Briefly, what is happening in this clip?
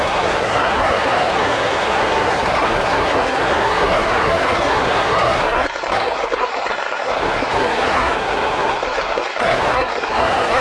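Loud, steady FM receiver hiss from an Icom ID-5100 transceiver tuned to the satellite downlink, with no signal yet holding it quiet.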